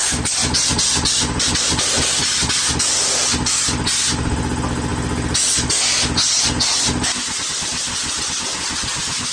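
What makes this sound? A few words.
air blow gun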